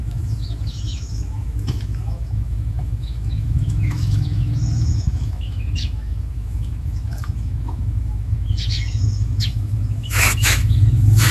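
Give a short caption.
Small birds chirping now and then over a steady low outdoor rumble.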